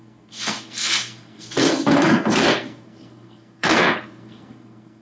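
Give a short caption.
Kitchen cabinet doors banging and things knocked about in the cupboards.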